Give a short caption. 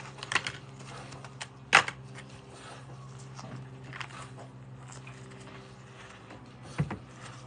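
A steady low hum runs throughout, broken by four sharp knocks or clatters.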